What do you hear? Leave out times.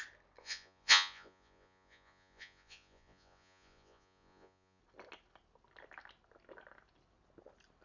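An aluminium can of Clear American limeade being cracked open: a couple of small clicks from the tab.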